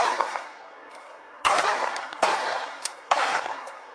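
Semi-automatic pistols fired from several firing points on a range: about five sharp shots in four seconds at an uneven pace, each trailing off over about half a second.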